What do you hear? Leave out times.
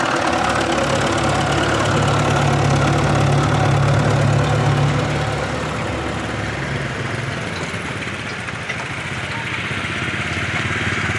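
Diesel tractor engine running under load as it hauls a trolley heavily loaded with sugarcane.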